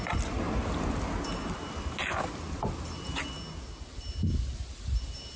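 Chopsticks and a wooden spoon knocking and scraping against a stoneware bowl as sliced bitter melon is mixed with doenjang: five or so sharp clinks and taps with soft scraping in between.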